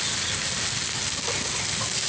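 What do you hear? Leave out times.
Beef kidney pieces and mushroom slices sizzling on a wire grill rack: a steady hiss with a few small pops.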